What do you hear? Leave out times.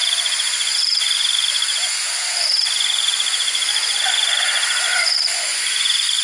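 Insects chirping.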